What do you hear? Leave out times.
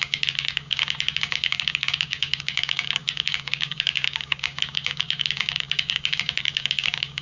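Continuous fast typing on a Geonworks W1-AT mechanical keyboard in its plateless build, with a 1.2 mm PCB, lubed Gateron Raw linear switches and GMK doubleshot ABS keycaps.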